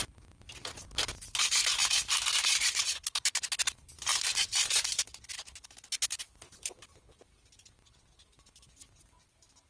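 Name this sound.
snips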